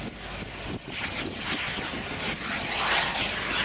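Small jet engine of a jet-powered glider in flight, a steady rushing hiss that swells about three seconds in.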